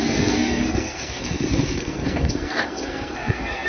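Wind buffeting the microphone of a moving bicycle rider, a dense low rumble, with faint high chirps near the end.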